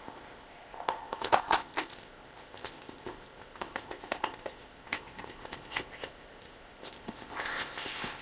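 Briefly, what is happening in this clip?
Cardboard shipping box being opened by hand: tape and flaps pulled and scraped.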